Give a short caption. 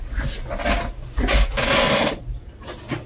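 Handling noise: clicks and light knocks of a phone being set down and touched on a tabletop.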